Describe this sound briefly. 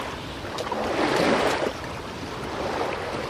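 Small waves on a calm sea lapping and splashing at the water's edge.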